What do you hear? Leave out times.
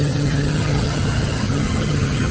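Rickshaw wheels rolling over pavement, a steady low rumble.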